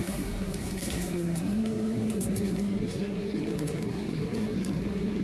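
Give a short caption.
Scania OmniLink bus's engine and drivetrain heard from inside the passenger saloon.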